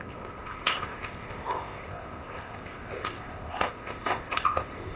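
Close mouth sounds of eating a chocolate-coated ice cream bar: wet chewing and smacking with scattered sharp clicks, the sharpest a little before the end.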